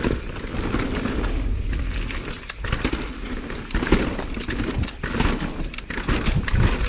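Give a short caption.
Mountain bike riding fast down a dirt trail: tyres rolling over dirt and rocks and the bike rattling with many sharp knocks over bumps, under a steady rumble of wind on the camera microphone.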